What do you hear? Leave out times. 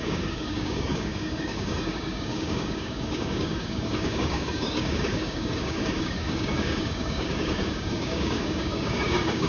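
Empty coal cars of a freight train rolling past close by, a loud, steady rumble of wheels on the rails with clickety-clack.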